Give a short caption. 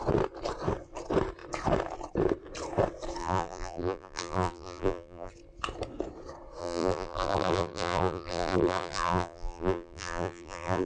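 Close-up crunching and chewing of mouthfuls of crushed frozen ice, a rapid, irregular run of sharp crunches.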